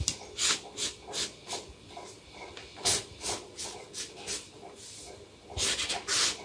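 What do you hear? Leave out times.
Black marker strokes on a sheet of paper as a face is drawn: a string of short strokes, some in quick runs.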